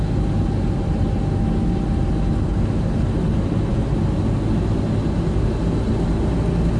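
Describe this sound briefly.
Steady road noise heard from inside a car cabin at motorway speed on a wet road: an even low rumble of tyres and engine, with a few faint steady tones above it.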